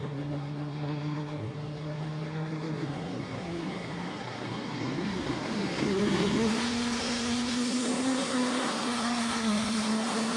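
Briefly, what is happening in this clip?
Case IH MX255 pro stock pulling tractor's turbocharged diesel engine revving up on the sled.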